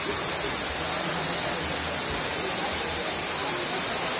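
A row of ground firework fountains hissing steadily as they spray sparks, with no bangs.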